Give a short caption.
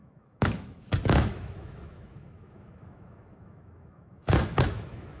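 Aerial firework shells from a Senatore Fireworks display bursting in an irregular run of about two dozen sharp bangs, several in quick pairs, each trailing off in a rolling echo.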